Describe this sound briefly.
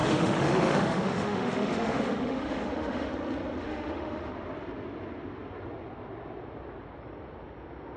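Jet noise from a formation of U.S. Navy F/A-18 Super Hornets flying overhead.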